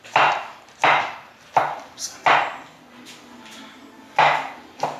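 Large kitchen knife chopping on a wooden cutting board: about six sharp knocks, four coming roughly every two-thirds of a second, then a pause of nearly two seconds before two more near the end.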